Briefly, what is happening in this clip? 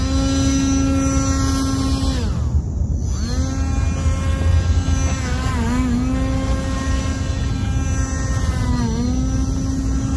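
Radio-controlled model airboat's electric motor spinning its caged air propeller: a steady high whine that sags in pitch and picks back up several times as the throttle is eased and opened again.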